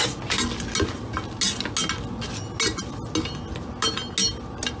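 A stirring utensil clinking and scraping against the stainless steel inner pot of an Instant Pot while onions and spices are stirred in oil: irregular sharp clinks, a couple each second.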